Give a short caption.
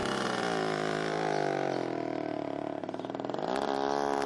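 Small motorcycle with two riders pulling away.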